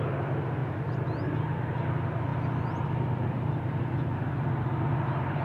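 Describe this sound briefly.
Distant diesel-electric freight locomotives hauling a coal train: a steady engine drone with the rumble of the train.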